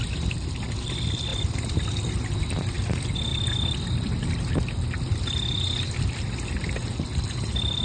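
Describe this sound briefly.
Water trickling steadily in a garden fish pond.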